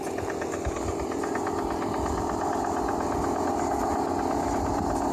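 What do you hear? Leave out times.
A motor vehicle's engine running steadily on the highway, growing gradually louder.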